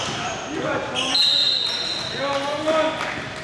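Spectators' voices and calls in a large, echoing gym, with a basketball bouncing on the hardwood floor and a short high squeal about one and a half seconds in.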